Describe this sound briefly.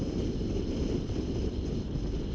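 Car driving at highway speed around a track: a steady, loud low rumble of engine, tyre and wind noise.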